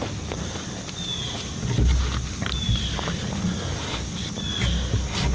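Woodland ambience: a steady high-pitched insect drone with three short, slightly falling bird chirps. Soft clicks, rustles and low knocks come from cordage being woven around wooden poles, the loudest knock about one and a half seconds in.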